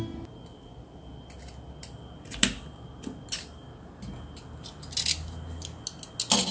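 A kitchen knife cutting a cucumber, with the cut pieces set down on the tabletop: a few scattered soft knocks and clicks, the sharpest near the end.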